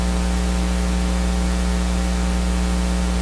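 Steady electrical mains hum in the recording or sound system: a low, unchanging buzz with a ladder of overtones.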